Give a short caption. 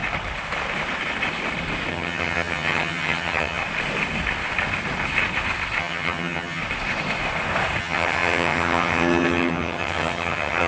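Skis sliding and scraping over a groomed piste at speed, mixed with wind noise on the microphone.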